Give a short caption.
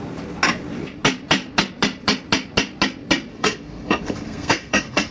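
Hammer blows on a steel liner driver, pressing a cylinder liner down into a diesel engine block's bore: two single strikes.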